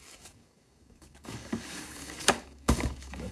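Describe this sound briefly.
Tissue paper rustling and a cardboard shoe box being handled as a pair of knit sneakers is lifted out.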